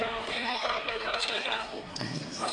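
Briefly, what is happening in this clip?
Indoor futsal match in an echoing sports hall: players shouting to each other over the ball being kicked and knocking on the hard floor.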